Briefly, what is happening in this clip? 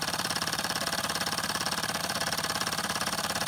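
Wilesco D10 toy stationary steam engine running steadily under steam, a fast even mechanical beat, loud with its vibration rattling on the ceramic tile it sits on.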